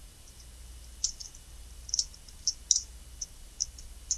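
Computer keyboard keys clicking as a few characters are typed: about eight light, uneven keystrokes, starting about a second in.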